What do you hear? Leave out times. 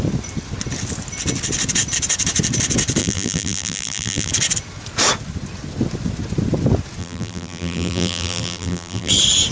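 Close rubbing and rustling of hands handling small wooden model-ship parts against the wooden hull, going on throughout, with three sharp clicks spread through it.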